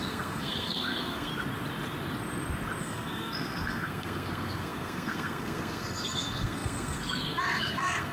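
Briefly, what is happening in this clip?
Wild birds calling and chirping.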